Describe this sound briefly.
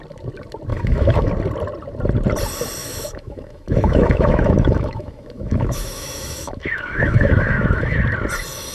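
Scuba diver breathing through a regulator underwater.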